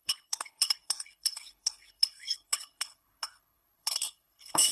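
Metal spoon clinking against a small bowl as beaten egg is scraped out of it: a run of sharp clinks, about three a second, then two louder clinks near the end.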